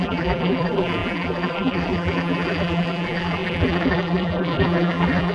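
Boeing 737 jet engines running, a loud, steady rush of engine noise with a thin high whine held through it.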